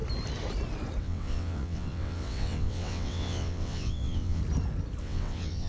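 A flock of feeding birds calling overhead, many short high calls scattered through, over a steady low rumble of wind and water splashing along a kayak's hull.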